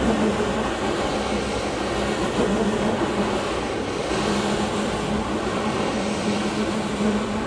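Electric brush carpet-scrubbing machine running steadily as it is pushed over a foam-soaked rug, its motor hum under the wet swish of the brushes through the suds.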